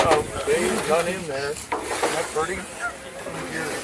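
People's voices talking, the words indistinct.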